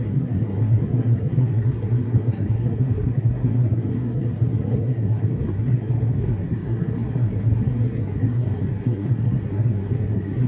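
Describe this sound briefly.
Steady low drone of engine and air noise inside an airliner cabin in flight.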